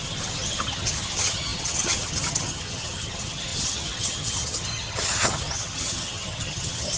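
Outdoor forest ambience: a steady background hiss and low hum, with scattered light rustling clicks and several short, high, sweeping chirps.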